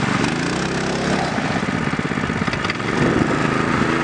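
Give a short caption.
Mini bike engines running and revving up and down repeatedly as the bikes are ridden.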